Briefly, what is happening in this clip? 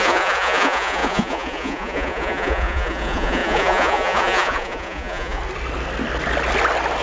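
Ocean surf.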